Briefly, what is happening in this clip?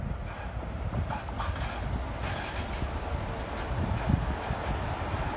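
Long intermodal freight train rolling past on a curve, with a steady rumble and rattle of container wagons over the rails.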